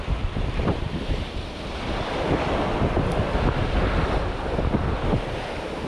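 Wind buffeting the microphone in gusts over the steady wash of sea surf.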